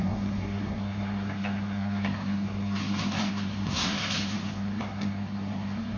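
Steady low electrical hum with faint background chatter; about two and a half seconds in, two short breathy rushes of air as a nose is blown into a paper tissue.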